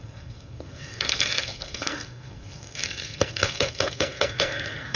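Cardboard rustling as the glued piece is handled, then a quick run of about ten small light ticks: loose fake-snow beads dropping into a foam takeaway box as the excess is shaken off.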